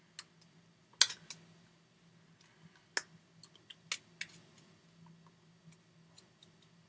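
Sparse, irregular sharp clicks and taps from a signer's hands striking each other and his body as he signs, over a faint steady low hum.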